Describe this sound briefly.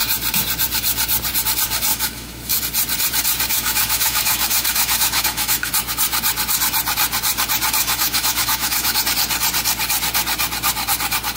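Fresh ginger root worked back and forth on a hand grater into shreds.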